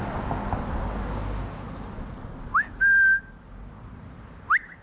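A person whistling to call a cat. About two and a half seconds in comes a short rising whistle, then a loud held note. Near the end there is one more quick rising whistle.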